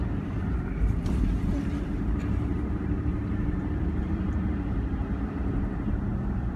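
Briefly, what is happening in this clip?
Car engine running and driving, heard from inside the cabin: a steady low rumble that builds slightly as the car gets under way.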